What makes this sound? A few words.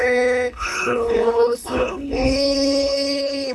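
singing voice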